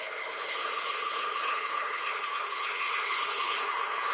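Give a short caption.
Simulated Ural-4320 diesel engine sound from a DIY Arduino engine sound module, played through its small tinny speaker. The engine runs steadily.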